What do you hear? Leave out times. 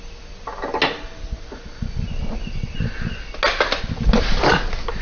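A steel suspension bracket being fitted by hand against a vehicle frame.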